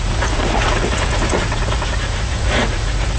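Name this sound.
dog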